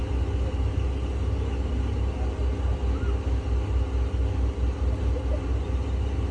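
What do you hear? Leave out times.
Steady low rumble aboard a boat under way: the motor running, mixed with wind and water noise.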